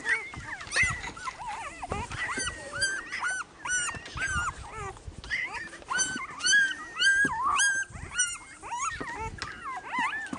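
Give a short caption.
Newborn Great Pyredane puppies, a Great Dane × Great Pyrenees cross, squealing and whimpering.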